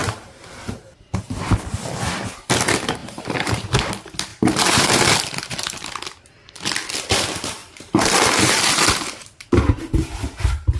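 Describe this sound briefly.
Packaging crinkling and rustling in repeated irregular bursts as it is handled by hand, with some tearing, in a small room.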